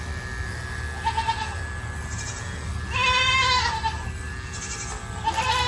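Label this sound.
goat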